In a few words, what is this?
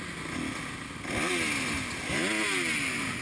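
motocross bikes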